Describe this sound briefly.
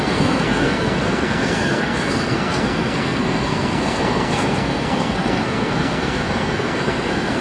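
Empty coal hopper cars rolling past on steel wheels: a steady rumble and rattle.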